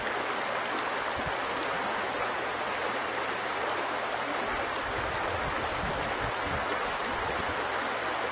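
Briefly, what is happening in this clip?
Shallow river running over rocks: a steady, even rush of flowing water.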